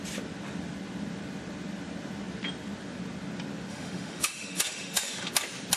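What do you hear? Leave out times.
Hammer blows on a steel punch, driving the old bearing race out of a tractor's steering tube: one light knock.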